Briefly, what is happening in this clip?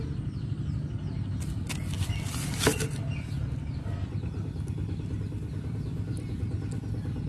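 A cleaver slicing through an onion onto a wooden chopping board.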